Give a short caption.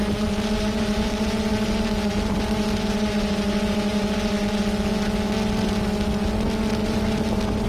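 Multirotor drone's motors and propellers humming steadily, as picked up by its onboard camera.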